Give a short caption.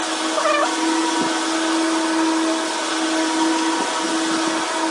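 A steady electrical hum runs throughout.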